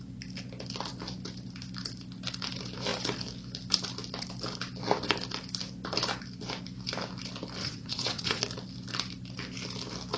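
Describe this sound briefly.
Hands working thick soap lather: continuous wet squishing and crackling of foam as it is squeezed and rubbed, over a steady low hum.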